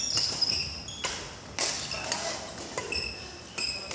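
Badminton doubles rally: sharp racket hits on the shuttlecock several times, mixed with repeated short, high squeaks of court shoes on the wooden floor.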